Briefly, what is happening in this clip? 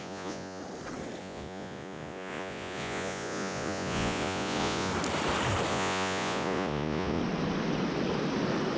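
Small sea waves washing and splashing over shoreline rocks, with wind on the microphone.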